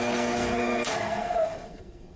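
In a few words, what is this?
lathe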